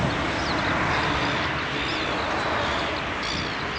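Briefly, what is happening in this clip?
Boeing 787-9 jet engines running at low taxi power: a steady rushing hum with a faint whine.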